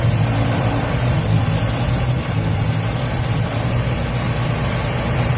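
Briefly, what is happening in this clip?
1976 Datsun B210's 1.4-litre four-cylinder engine idling roughly, with a steady uneven running note.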